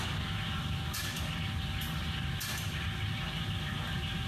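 Commercial kitchen background: a steady low rumble with a faint constant whine, broken by a few short, sharp clinks and clatters of metal utensils and trays, about one and two seconds in and again shortly after.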